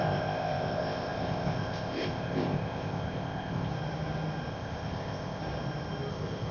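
Interior running noise of a Jakarta MRT train car pulling into a station: a steady rumble with a motor whine that falls in pitch over the first two seconds.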